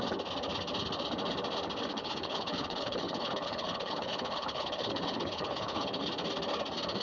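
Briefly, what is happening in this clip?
16 mm scale garden railway train running along the track, heard from on board: a steady, rapid mechanical clatter of the running gear and wheels on the rails.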